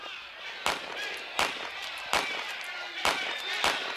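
Scattered gunshots, five sharp cracks at uneven gaps of about half a second to a second, over a faint background of voices.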